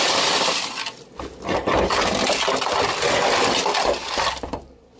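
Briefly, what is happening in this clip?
Crunchy baked, candy-coated popcorn pouring out of a foil pan into a plastic tub and being pushed around by hand. It makes a dry rattling, crackling rustle in several spells broken by short pauses. The crispness of the rattle is the sign that the coating has baked hard.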